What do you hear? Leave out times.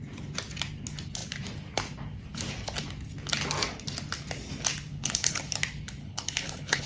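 Foil wrapper of a Pokémon trading-card booster pack crinkling and crackling irregularly as it is cut with scissors and pulled open to get at the cards.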